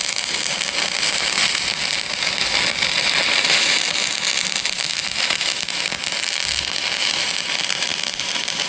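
Stick welding arc crackling steadily as a run of weld is laid with a filler rod into the V-cut crack in a Hitachi ZX120 excavator's steel dipper arm; the arc cuts off near the end.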